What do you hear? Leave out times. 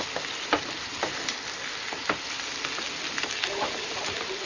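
Sliced onions sizzling as they sauté in oil in a frying pan, with a wooden spatula stirring them and now and then scraping or tapping the pan.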